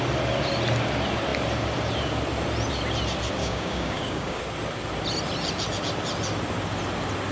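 Outdoor ambience: a steady low rumble with faint bird chirps over it, including a quick run of chirps about five and a half seconds in.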